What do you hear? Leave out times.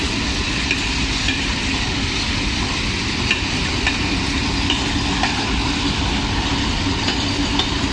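Freight train of open wagons rolling past.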